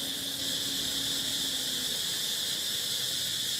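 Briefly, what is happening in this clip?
Steady insect chorus: a continuous high-pitched drone that holds even throughout, with no breaks or pulses.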